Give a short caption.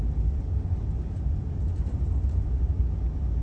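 Steady low rumble in the cabin of an Airbus A380 rolling slowly along the runway after touchdown, heard from a window seat over the wing.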